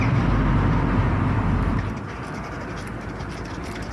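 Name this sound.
pencil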